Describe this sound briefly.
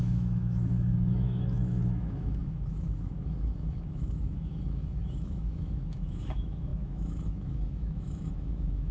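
A mother cat purring steadily while nursing her newborn kittens, close to the microphone.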